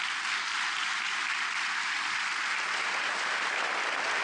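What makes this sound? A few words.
audience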